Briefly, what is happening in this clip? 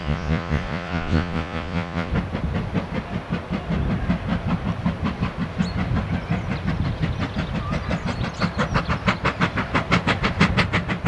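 GWR 2884-class 2-8-0 steam locomotive No. 3850 working its train up the Watchet incline, with a fast, regular chuffing exhaust. The beats grow steadily louder as it approaches and draws close.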